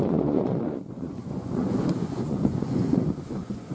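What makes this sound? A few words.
wind noise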